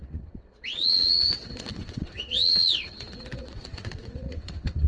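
Two loud human whistles, each rising and then falling in pitch, the first about a second in and the second shorter, blown by a pigeon fancier to the Adana pigeons he is flying. Faint repeated pigeon coos run underneath.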